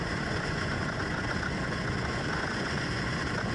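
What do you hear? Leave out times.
Steady noise of a vehicle cruising at highway speed: engine drone mixed with road and wind noise, unchanging throughout.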